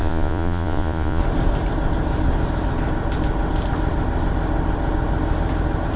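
Steady rumble of a diesel railcar running, heard from inside the passenger cabin.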